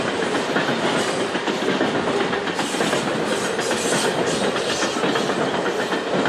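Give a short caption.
Coal hopper cars of a long freight train rolling past.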